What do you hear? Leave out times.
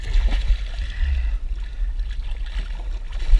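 Sea water splashing and sloshing at a boat's side as a hooked mako shark thrashes alongside, with a few sharper splashes over a steady low rumble.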